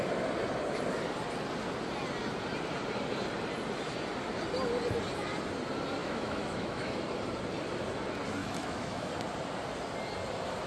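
Steady hum of indoor background noise with indistinct voices talking, none of them close or clear.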